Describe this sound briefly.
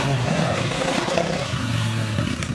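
Off-road dirt bike engines running and revving as the bikes climb over log obstacles, the pitch rising and falling with the throttle.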